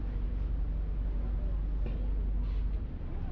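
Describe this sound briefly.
Town-centre street traffic with a bus engine running close by, a low steady rumble.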